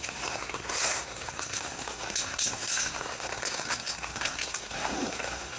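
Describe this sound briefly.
Light rain pattering steadily on the nylon tent.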